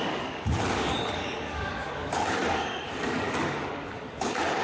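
Squash rally: the ball cracking off rackets and the court walls in several sharp, echoing hits, the loudest about a second in, with short squeaks of shoes on the wooden floor between them.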